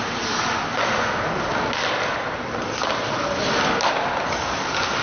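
Hockey sticks and puck knocking on the ice rink, sharp separate knocks about once a second, over the steady noise of the arena.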